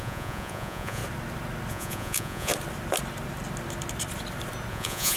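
Hard plastic clicks and crinkles as a plastic cup and its wrapper are handled against a lawn mower's fuel tank while old gasoline is drained: three clicks near the middle and one near the end, over a steady low hum.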